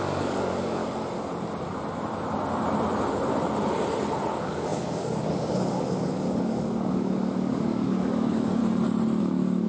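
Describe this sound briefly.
Road traffic passing close on a hill: a motorcycle.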